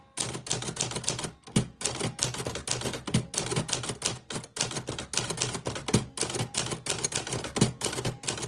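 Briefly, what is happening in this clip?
Manual typewriter being typed on.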